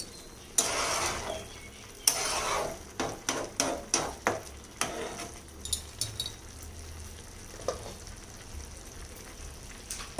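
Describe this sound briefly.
A spoon stirring and scraping rice in a cooking pot on the stove.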